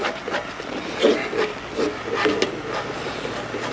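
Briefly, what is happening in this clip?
Wooden spoon stirring and scraping thick flour gravy around a cast-iron skillet: a run of irregular soft scrapes and clicks.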